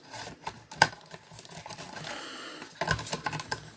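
Hard plastic parts of a toy mecha figure clicking and rubbing as a tight-fitting cockpit piece is wiggled into place. There is a sharp click about a second in, a soft rubbing in the middle, and a quick run of clicks near the end.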